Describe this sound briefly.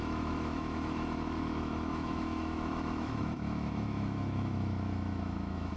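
Suzuki DR-Z400's single-cylinder four-stroke engine running steadily at cruising revs.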